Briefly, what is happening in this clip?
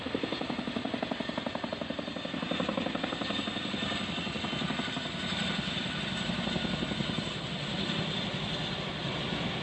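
Boeing CH-47 Chinook tandem-rotor helicopter flying low past, its two rotors chopping in a rapid, steady beat over the whine of its engines.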